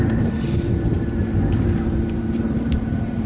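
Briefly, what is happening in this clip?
Piston engine and propeller of an aerobatic aircraft in flight overhead, a steady drone that holds one pitch.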